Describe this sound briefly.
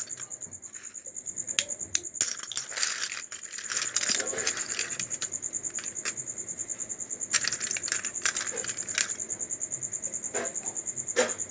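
Plastic Anchor switch and socket modules clicking and clattering against one another in irregular bursts as they are picked up and put down. Under them runs a steady high-pitched insect trill, like a cricket.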